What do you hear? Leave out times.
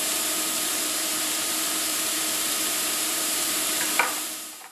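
Beef burger patties sizzling on a hot skillet, a steady frying hiss with a few sharp ticks.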